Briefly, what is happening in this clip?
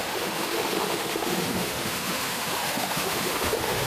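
Fast-flowing stream rushing over rocks.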